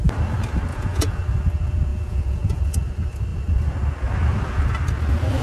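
A low, uneven rumble with a few light clicks as insulated wires and plastic connectors on a relay assembly are handled.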